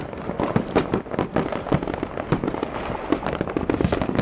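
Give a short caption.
Many fireworks going off at once: a dense, unbroken barrage of overlapping bangs and crackling.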